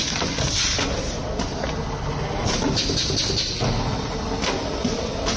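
MG-130QW small pneumatic premade-bag weighing and packing machine running: continuous clatter and sharp clicks from its air cylinders and bag grippers, with short hisses of compressed air every few seconds.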